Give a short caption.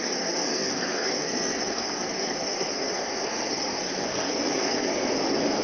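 Jet noise from an Embraer regional jet's twin turbofan engines climbing out after takeoff: a steady, even rush with a constant high-pitched hiss over it.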